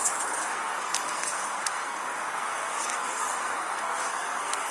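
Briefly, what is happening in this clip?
Light crackling and rustling of dry grass and twigs burning and being pushed into a small wood-gas camping stove as its fire is being lit, over a steady faint hiss.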